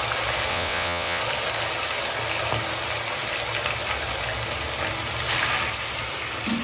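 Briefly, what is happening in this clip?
Battered pieces deep-frying in hot oil in an iron kadai: a steady, dense sizzle and crackle of bubbling oil, with a few louder pops now and then.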